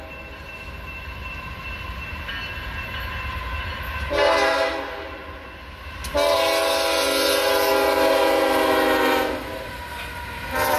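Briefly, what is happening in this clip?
A double-stack container freight train rolling past with a heavy low rumble and wheel clatter.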